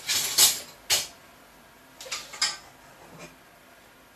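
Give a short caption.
Kitchen handling noises.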